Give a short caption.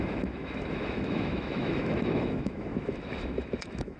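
Mountain bike descending a rough dirt singletrack: wind rushing over the helmet camera and tyres rolling on dirt, with sharp clicks and rattles from the bike over bumps.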